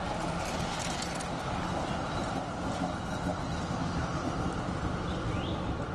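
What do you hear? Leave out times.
Melbourne Z-class electric tram passing close by, a steady rumble of its wheels on the street rails.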